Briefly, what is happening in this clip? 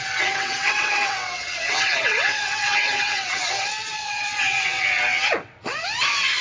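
Cut-off tool's abrasive wheel cutting through a steel truck frame rail with a steady high whine that sags now and then under load.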